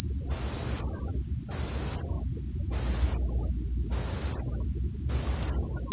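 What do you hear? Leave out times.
Pale bell cricket (담색방울벌레) singing at 28 °C.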